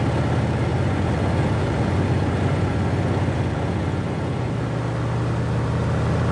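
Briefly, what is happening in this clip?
Cessna 195's seven-cylinder radial engine and propeller droning steadily in level flight, heard inside the cabin together with the rush of airflow.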